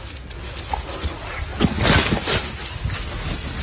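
A large fish slapping and thrashing on muddy ground, with scattered dull thuds; the loudest is a sharp slap a little under two seconds in, followed by about half a second of scuffling.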